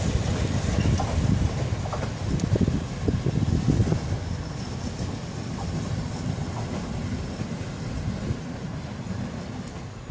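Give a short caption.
Yellow PKP Energetyka overhead-line maintenance rail vehicle running under its diesel engine as it shunts past on the track, with a high steady whine.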